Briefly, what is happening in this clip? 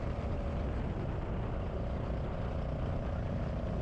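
Racing kart's engine running hard at speed, its pitch drifting up and down a little as the revs change, over a heavy rumble of wind on the body-worn microphone.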